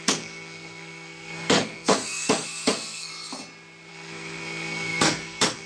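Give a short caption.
Hammer blows on wooden boards, irregular and often in pairs or quick runs, over the steady hum of a running power tool.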